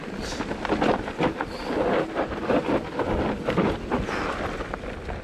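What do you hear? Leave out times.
Mountain bike riding fast down a dirt forest trail: tyre rumble over dirt and roots with wind buffeting the microphone, swelling and fading with speed, and the bike rattling with frequent clicks and knocks.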